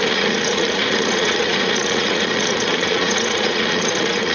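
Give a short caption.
Clicks and knocks of a drill press chuck being tightened by hand onto a pen mandrel.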